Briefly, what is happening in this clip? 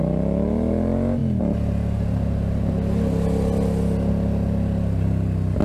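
Motorcycle engine pulling hard through the gears: its pitch climbs steeply, drops at each gear change and climbs again, over and over.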